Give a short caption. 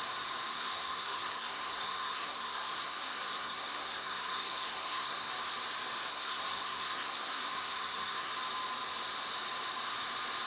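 Sawmill band saw ripping a squared teak beam lengthwise: a loud, steady cutting noise with a continuous high-pitched whine from the blade.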